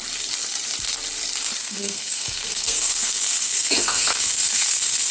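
Chopped capsicum, garlic and green chilli sizzling steadily in hot oil in a non-stick frying pan, with a few light clicks as more chopped beans go into the pan.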